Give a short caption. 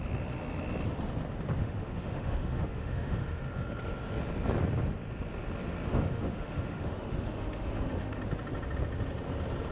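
Motor scooter engine running steadily, a continuous low drone with a rushing noise over it.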